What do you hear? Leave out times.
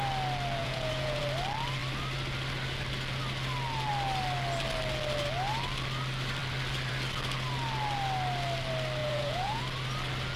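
Fire truck siren wailing, heard from inside the cab.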